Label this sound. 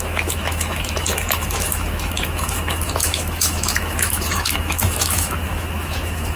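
dog chewing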